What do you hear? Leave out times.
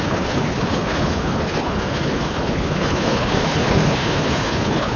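Sea waves breaking and washing up on a beach: a steady rush of surf that swells louder a few times as larger waves come in.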